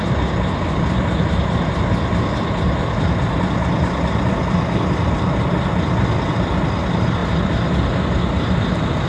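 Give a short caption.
Steady low rumbling background noise, with no distinct sounds over it.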